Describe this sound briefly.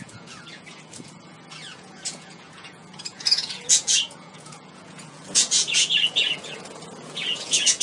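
A flock of budgerigars chattering, a dense stream of rapid, high chirps from many birds at once.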